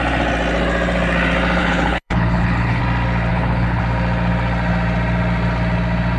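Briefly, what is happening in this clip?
SDLG crawler excavator's diesel engine running steadily as the machine digs.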